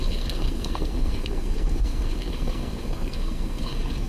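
Hooked fish thrashing and splashing at the lake surface: a run of small, irregular splashes and water crackles over a low, steady rumble.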